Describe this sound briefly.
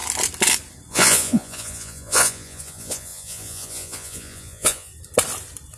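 Dry bamboo leaf litter and twigs crackling and snapping as hands dig through it for a bamboo shoot: about six sharp snaps, with softer rustling crunches between.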